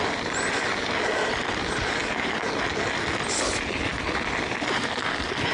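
Steady rolling noise of a bicycle ridden along a gravel path, the tyres crunching over grit, with one brief louder hiss about three and a half seconds in.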